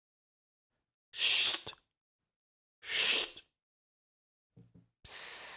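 A person whispering 'psst' three times. The first two are short, sharp hisses about a second and a half apart, each ending in a faint 't' click. The third, near the end, is longer and quieter.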